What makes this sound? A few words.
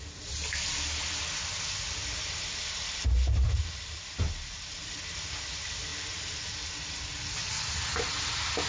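frying meat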